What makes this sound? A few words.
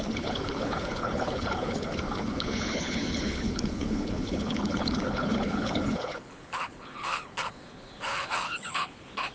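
goose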